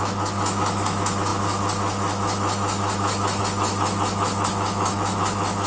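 GMC FC-06-600 600 mm mini ceiling fan running, with a steady motor hum and a fast, even ticking about five times a second. The fan is pretty noisy and wobbly because one of its blades is bent.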